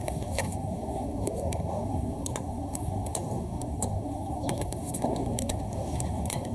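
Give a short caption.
Sharp clicks and small knocks from a diecast model car being handled.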